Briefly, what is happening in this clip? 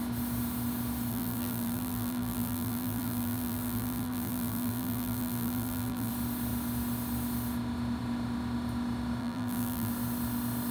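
Electrostatic paint spray gun hissing steadily over a constant low hum.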